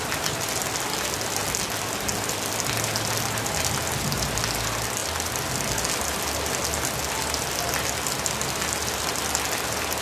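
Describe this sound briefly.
Heavy rain falling steadily on open water and a dock, a dense hiss.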